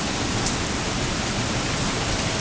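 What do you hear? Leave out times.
Steady rain falling.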